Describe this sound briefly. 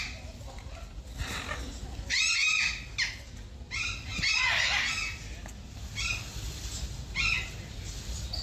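Indian peafowl giving loud, harsh calls, about five short calls spaced irregularly, some in quick pairs.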